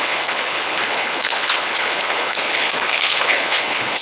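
Small plastic toy parts being handled and snapped together, giving a few scattered light clicks and taps over faint room hiss.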